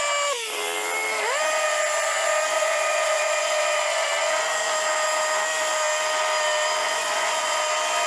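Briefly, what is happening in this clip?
Petrol cut-off saw (disc cutter) cutting a concrete panel. It runs at lower revs.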